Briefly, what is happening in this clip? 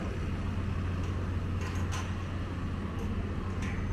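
Street ambience: a steady low rumble of road traffic.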